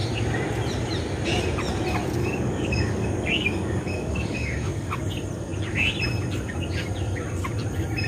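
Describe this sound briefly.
Many short bird chirps and calls, repeated throughout, over steady outdoor background noise, with a few sharp ticks.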